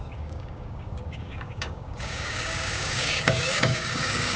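Power drill-driver driving a stainless steel Phillips screw into a mailbox mounting platform. A few small handling clicks come first, then the drill starts about two seconds in and runs on, its pitch shifting as the screw goes in.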